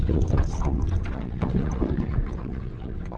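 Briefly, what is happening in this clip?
Wind buffeting the microphone and small waves slapping against the hull of a small fishing boat, with scattered short knocks and splashes.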